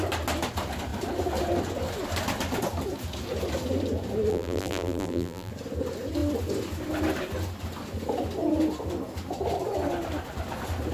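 Domestic fancy pigeons cooing, many calls overlapping without a break, with a few short sharp clicks among them and a low steady hum beneath.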